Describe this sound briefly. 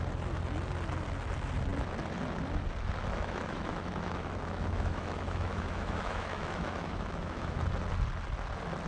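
Steady rain falling, an even hiss over a constant low rumble.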